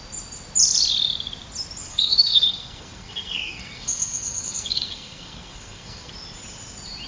Genappe, Belgique - Woods
Sound of the nature in a bucolic landscape, distant calls from the birds.
Genappe, Belgium, 9 April 2017